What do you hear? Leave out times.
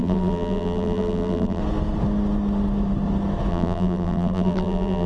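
Lotus Exige S engine heard from inside the cabin while driving.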